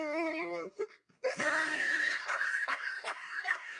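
Laughter: a wavering, pitched laugh that stops about a second in, then after a short break a breathy, hissy laugh in repeated pulses, about two or three a second.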